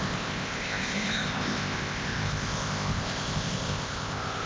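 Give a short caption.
City street traffic.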